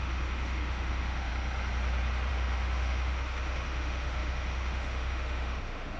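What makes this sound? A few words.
truck engine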